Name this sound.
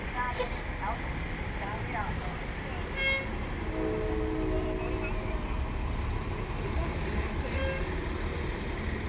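bus engine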